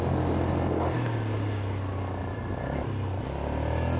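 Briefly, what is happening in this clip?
A motor vehicle's engine running at varying speed, its pitch shifting up and down several times.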